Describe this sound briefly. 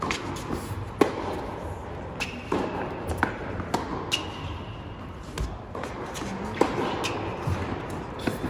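Tennis balls struck by rackets and bouncing on a hard indoor court during a rally: a string of sharp pops at irregular intervals, echoing in a large hall.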